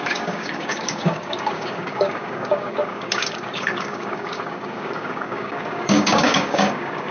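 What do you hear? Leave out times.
Tap water running into a stainless steel bowl as raw chicken pieces are washed by hand in a kitchen sink, with several sharp clatters of the bowl and dishes.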